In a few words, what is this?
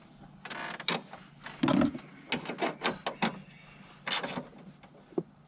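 ratchet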